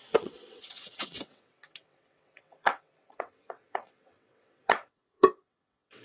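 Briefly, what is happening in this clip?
Kitchen cooking sounds.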